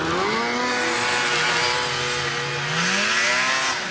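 Snowmobile engine running close by, its pitch climbing as it speeds up about half a second in and again about three seconds in.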